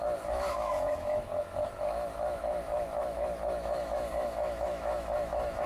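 80cc two-stroke engine of a motorized bicycle, breathing through a new aftermarket exhaust, running at low revs. It has an uneven, panting beat of about six pulses a second while the bike slows.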